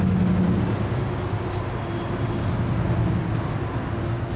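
Street traffic: a heavy vehicle's engine rumbling low and slowly fading away.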